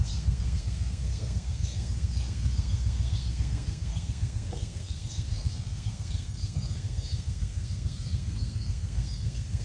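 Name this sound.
birds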